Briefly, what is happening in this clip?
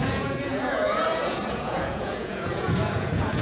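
Basketball bouncing on a hardwood gym floor, repeated thuds.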